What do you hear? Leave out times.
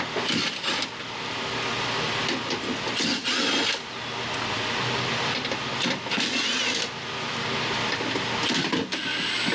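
Sharp metal clicks and knocks, about ten of them at irregular intervals, from unbolting a car door's window regulator and motor and working them out of the door, over a steady rushing background noise.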